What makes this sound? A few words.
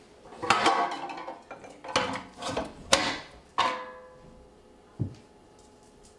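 meat grinder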